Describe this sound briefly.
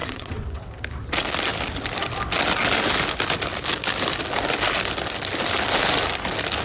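Clear plastic bags crinkling and rustling as a hand pushes through beaded necklaces hanging in them, in an irregular run with a couple of brief lulls.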